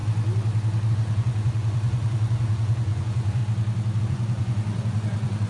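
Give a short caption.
1973 Plymouth Scamp's V8 engine idling steadily.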